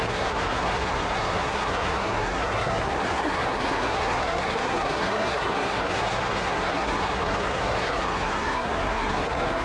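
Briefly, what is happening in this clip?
Steady rushing noise of sea and wind, with wind buffeting the microphone.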